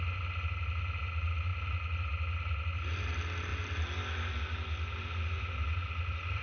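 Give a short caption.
Dragster engine idling, heard from a camera mounted on the car.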